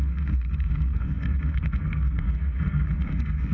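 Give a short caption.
Wind and ski-on-snow noise picked up by a GoPro mounted on a ski boot during a downhill run: a loud, steady low rumble with a hiss above it, with a few faint clicks.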